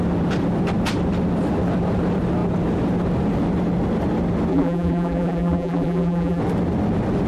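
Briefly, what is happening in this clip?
Jet airliner cabin noise on approach: the steady loud drone of the turbofan engines and rushing air, with a constant low hum. A few faint clicks or rattles are heard along the way.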